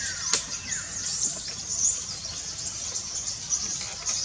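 Outdoor chorus of insects and birds, chirping high and continuously with repeated short chirps. A falling call sounds near the start, and a single sharp click comes about half a second in.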